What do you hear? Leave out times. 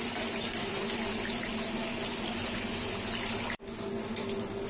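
Maida namkeen deep-frying in a pan of hot oil: a steady sizzle and bubble over a low steady hum.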